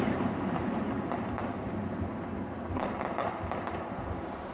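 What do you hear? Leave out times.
Fireworks display.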